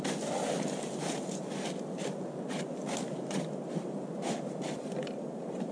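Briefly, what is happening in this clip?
Wooden knocks and rubbing as split firewood logs are handled and stacked.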